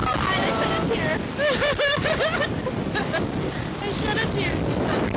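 Two women screaming and laughing on a SlingShot reverse-bungee ride, with wind rushing over the seat-mounted microphone. A long held scream opens, and wavering screams come around the middle and again near the end.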